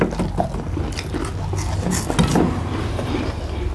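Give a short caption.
Close-up crunching and chewing of crispy fried cheese balls, a steady run of small irregular crackles. A short pitched sound.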